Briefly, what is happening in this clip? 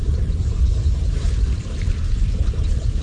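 Floodwater trickling and pouring into a roadside curb drain as hands clear debris from its inlet, over a steady low rumble.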